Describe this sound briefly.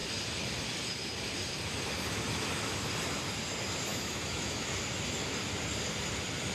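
Electric-hauled container freight train approaching and passing through a station.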